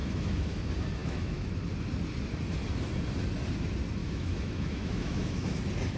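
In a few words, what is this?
freight train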